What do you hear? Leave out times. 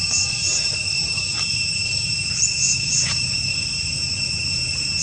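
Steady chorus of insects: a continuous high-pitched ringing on several pitches.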